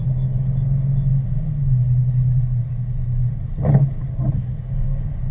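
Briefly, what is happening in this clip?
Car driving on a wet road, heard from inside the cabin: the engine and tyres make a steady low hum.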